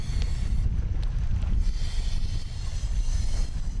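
Wind rumbling on the microphone, with a man blowing by mouth into the valve of an inflatable kayak paddle float: long, breathy puffs with a pause between them.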